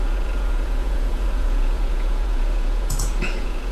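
A single mouse click about three seconds in, clicking through a Windows setup screen, over a steady low hum.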